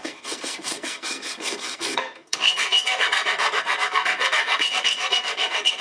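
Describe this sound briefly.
Quick back-and-forth scraping of hand abrasives against the metal parts of an antique sandwich toaster.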